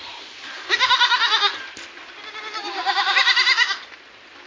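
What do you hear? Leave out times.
A pen of young goat bucks bleating, one wavering cry after another from different animals throughout.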